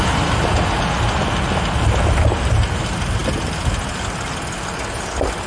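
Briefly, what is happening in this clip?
Mercedes G-Class off-roader driving over loose gravel: the engine runs steadily under heavy low rumble on the microphone, with scattered clicks of stones under the tyres.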